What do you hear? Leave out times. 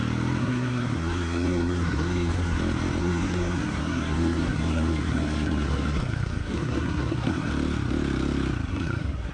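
Motocross dirt bike engine, heard from the rider's chest, with the revs rising and falling under riding.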